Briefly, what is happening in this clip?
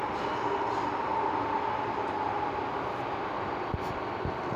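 MTR M-Train metro car running through a tunnel, heard from inside the car.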